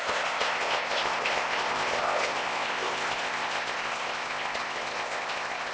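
Church congregation applauding steadily, with faint voices calling out in the crowd.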